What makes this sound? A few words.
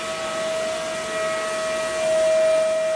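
lathe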